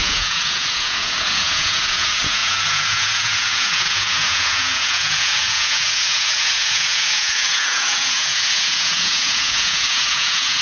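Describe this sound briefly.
Model electric train running around its track: a steady hissing whir from the wheels on the rails and the small motor.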